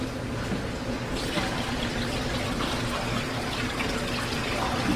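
Water trickling and lapping in a stainless-steel basin of rice being rinsed, a steady low wash of water.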